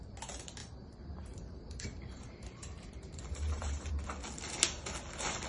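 A gift bag being folded and taped shut by hand: faint, irregular crackling and small clicks of the bag and sticky tape, with one sharper click about five seconds in.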